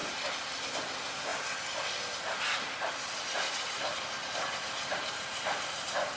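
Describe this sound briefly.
Passenger cars rolling past on the rails with wheel clatter. After a sudden change, the Santa Fe 4-8-4 steam locomotive No. 3751 works past with steam hissing and a steady clanking.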